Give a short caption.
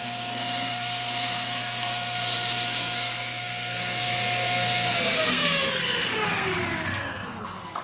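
Table saw running steadily while its blade makes an angled crosscut through a wooden board.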